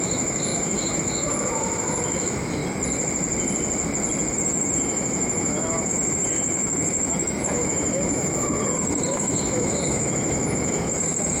Soundscapes > Nature
Night Crickets on a Quiet Road – Goa Ambience
Nighttime ambient sound recorded on a silent road in Goa, India. Crickets fill the air with a steady, natural rhythm. Peaceful and atmospheric—great for late-night rural or tropical scenes.
ambience, ambient, field-recording, nature